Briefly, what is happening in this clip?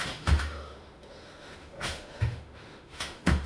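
Hands and bare feet thudding on an exercise mat over a tiled floor during fast repeated burpees.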